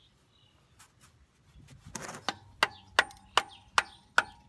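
Putty knife being tapped with a hammer into the gasket seam of a Dana 60 front differential cover to break the RTV seal: about seven sharp metallic knocks, roughly two and a half a second, each with a short ring, after a brief scrape about two seconds in.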